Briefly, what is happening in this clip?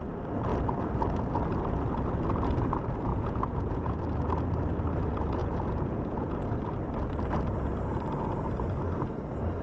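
Heavy truck's diesel engine and road noise heard from inside the cab while driving.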